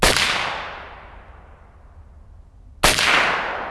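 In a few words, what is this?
rifle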